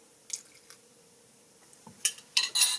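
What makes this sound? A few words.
whisk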